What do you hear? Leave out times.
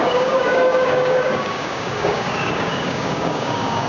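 R42 subway car running through the tunnel, heard from inside the car: a steady rumble of wheels on rail, with thin squealing tones from the wheels coming and going.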